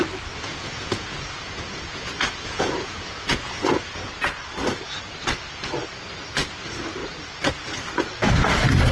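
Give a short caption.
A hand hoe chopping into dry, stony soil.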